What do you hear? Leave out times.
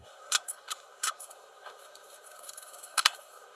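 Sharp clicks and light taps of small parts being handled while a manifold absolute pressure (MAP) sensor is fitted into the rear port of an intake manifold. There are about half a dozen separate clicks.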